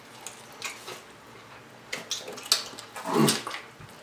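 Close-miked eating of fried chicken wings: irregular crunching and wet chewing and lip-smacking, with one louder mouth sound about three seconds in.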